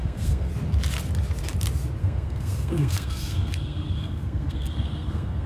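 Crinkling and clicking of a clear plastic packet being handled, as scattered sharp crackles over a steady low rumble.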